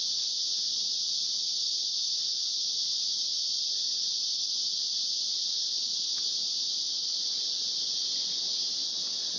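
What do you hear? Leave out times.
Steady, high-pitched insect chorus that drones on unbroken.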